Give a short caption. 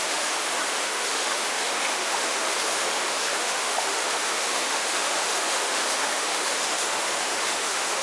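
Steady rain ambience from a recorded rain-sounds track: an even hiss of falling rain with scattered drop ticks.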